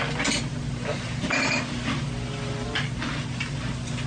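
Spoon clicking and scraping in a plastic cereal bowl while eating, a few short separate clinks, over a steady low hum.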